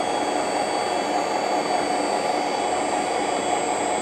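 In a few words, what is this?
RC dump truck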